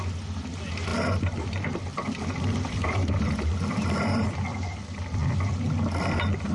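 Steady low rumble with water and wind noise aboard a boat under way.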